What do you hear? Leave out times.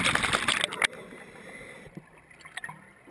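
Scuba diver breathing through a regulator underwater.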